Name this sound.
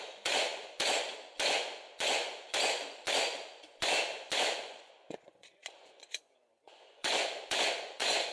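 pistol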